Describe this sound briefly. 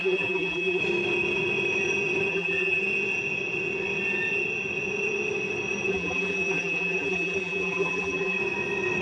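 Freight train of coal hopper cars rolling by, the steel wheel flanges squealing against the rail on a tight curve: several steady high squeal tones held over the rumble of the passing cars.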